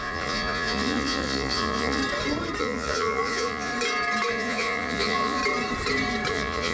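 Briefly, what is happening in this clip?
Many large cowbells clanging together without a break, worn on the belts of shaggy fur-costumed kurent carnival figures as they move along.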